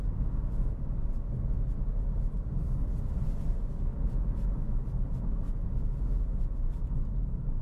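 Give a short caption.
Car driving at a steady pace: continuous low road and engine rumble.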